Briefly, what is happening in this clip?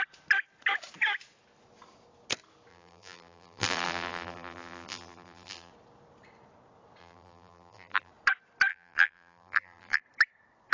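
Wild turkey toms gobbling.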